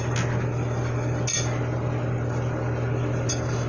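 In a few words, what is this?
plate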